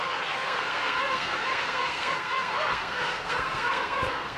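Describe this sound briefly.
A large king penguin colony calling: many overlapping warbling calls layered into a dense, steady din.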